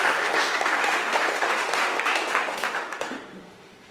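Audience applauding, many hands clapping, dying away about three seconds in.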